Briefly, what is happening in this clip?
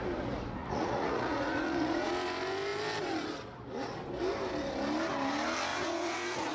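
Drift car being driven hard in a drift, its engine revving up and down as the throttle is worked, over the squeal and hiss of spinning tyres.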